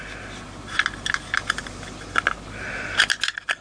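Clear hard-plastic lens-filter case clicking and tapping as it is handled and turned over in the hands: a string of sharp light clicks about every half second, with faint scraping between and a quick cluster of clicks near the end.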